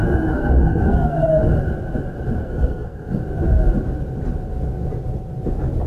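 Running sound inside an E233-7000 series electric train's motor car: wheels rumbling on the rail under the whine of the Mitsubishi IGBT VVVF inverter and traction motors. A whine slides down in pitch in the first two seconds over steady higher whine lines, and the sound eases for a moment about two to three seconds in.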